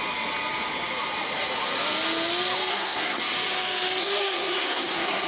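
Fan of a radio-controlled model hovercraft running with a steady rushing whine; about two seconds in it gets louder and settles onto a steady pitched hum.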